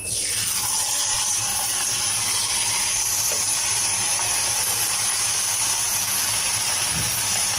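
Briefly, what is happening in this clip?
Rice murukku dough frying in hot oil.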